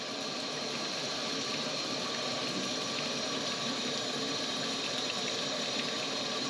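Kitchen faucet running a full, steady stream into a stainless steel sink, the water going freely down the drain just cleared of a grease clog.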